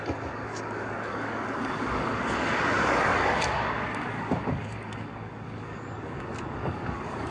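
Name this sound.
car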